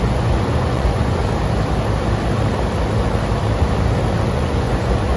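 York air-conditioning condenser running: the outdoor fan and compressor give a steady rushing noise over a low hum. The system is low on its R22 refrigerant charge, its suction pressure reading low on the gauges.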